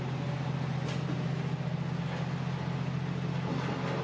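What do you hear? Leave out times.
Diesel engine of a JR Hokkaido KiHa 54 railcar heard from the driver's cab under power as the train pulls away.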